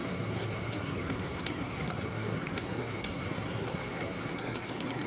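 Wood campfire crackling: irregular sharp pops and snaps over a steady hiss.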